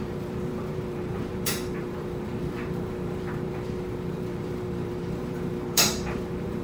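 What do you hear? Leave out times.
Front-loading clothes dryer running with clothes tumbling in the drum: a steady hum over a low rumble.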